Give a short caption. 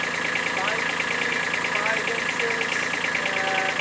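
Kubota B2301 compact tractor's three-cylinder diesel running at raised revs while the front loader lifts a pallet of about 745 lb of weights.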